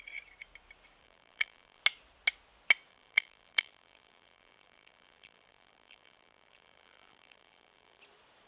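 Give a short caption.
Flint and steel being struck again and again.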